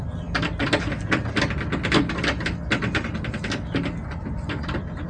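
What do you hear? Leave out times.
Backyard hens in their coop: frequent sharp taps and clicks.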